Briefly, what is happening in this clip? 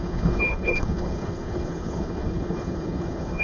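MAN TGX semi-truck's diesel engine and tyres running steadily at low speed, heard inside the cab.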